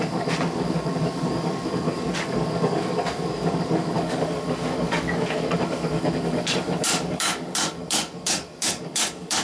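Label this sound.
hammer and anvil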